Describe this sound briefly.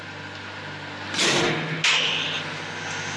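Steady low electrical machine hum.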